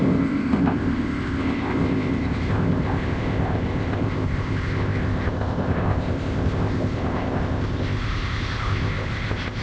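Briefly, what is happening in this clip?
Steady motor vehicle and road noise throughout.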